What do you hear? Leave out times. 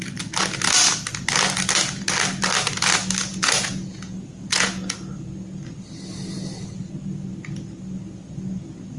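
Bandaged 3x3 Rubik's cube being turned by hand.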